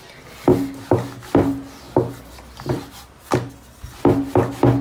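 Wooden rolling pin and round wooden rolling board knocking with each stroke as dough is rolled out thin. A few spaced knocks come first, then a quicker run of about three a second from about four seconds in.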